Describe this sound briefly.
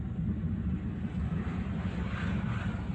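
Steady low drone of engine and road noise inside a moving van's cabin.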